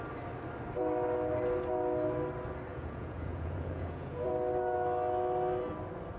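Multi-chime diesel locomotive air horn sounding a chord: two short blasts close together, then a longer one about two seconds later, over a steady low rumble.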